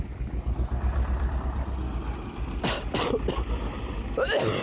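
Tractor engine running with a steady low rumble. About three seconds in there are a few sharp short sounds, and a louder burst comes just before the rumble cuts off at the end.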